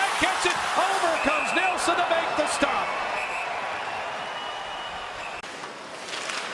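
Ice hockey arena game sound: crowd voices rising and falling, with sharp clacks of sticks and puck on the ice. It thins out and grows quieter over the last few seconds.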